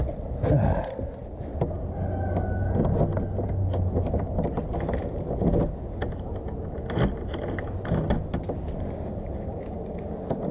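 Steady low rumble of handling and rustle on a body-worn camera's microphone, with scattered clicks and rattles as keys are handled and a key is worked in a front door's lever-handle lock.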